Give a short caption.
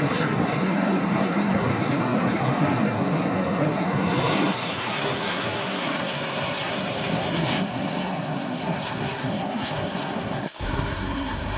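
Miniature homemade thresher machine running steadily as it threshes seed pods.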